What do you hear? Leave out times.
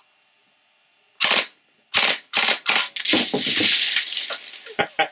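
FGC6FA fully automatic open-bolt airsoft gas-blowback replica firing.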